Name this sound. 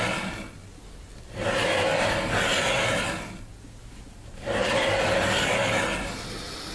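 rasping noise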